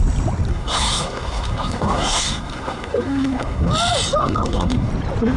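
Shallow seawater splashing and lapping around a wader's legs, in three short bursts.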